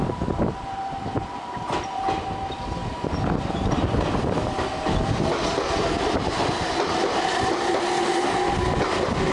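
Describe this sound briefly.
A red Meitetsu electric train passing close by, its wheels clattering over the rail joints.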